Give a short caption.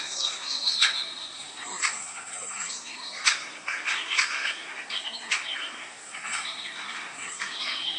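Dusk chorus of many songbirds calling and singing over one another.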